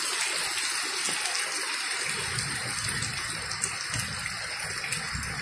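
Heavy rain falling steadily, a continuous hiss, with muddy runoff water flowing across the ground. Low rumbling joins from about two seconds in.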